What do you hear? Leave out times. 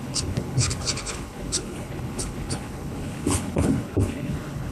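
A marker nib stroking across drawing paper.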